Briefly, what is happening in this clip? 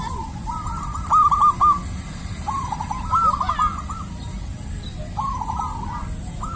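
Zebra dove (perkutut) cooing.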